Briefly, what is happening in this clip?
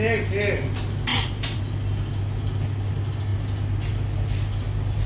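A few sharp clinks and clatter.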